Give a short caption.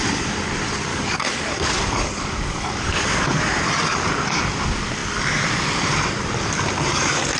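Ice hockey play: skate blades scraping and carving on the ice, with sharp clacks of sticks striking the puck and ice scattered throughout.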